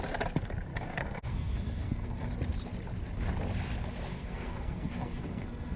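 Wind rumbling on the microphone over the steady running of a small Honda outboard motor at trolling speed, with water washing along the boat's hull. A few light clicks and knocks come about half a second in.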